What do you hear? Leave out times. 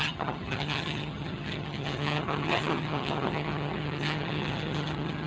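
Steel trowels scraping and knocking as mortar is spread on concrete hollow blocks, in many short irregular scrapes and taps, over a steady low drone and voices.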